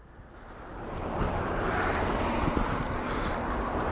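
Steady rush of street traffic noise mixed with wind rumble on the microphone, building up over the first second or so.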